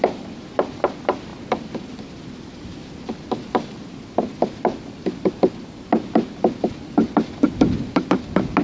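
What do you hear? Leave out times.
A small hammer taps the wooden mahogany transom and hull planks of an old wooden boat.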